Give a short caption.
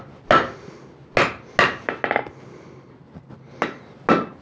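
Blacksmith's hammer forging the red-hot end of a steel bar into a ball finial.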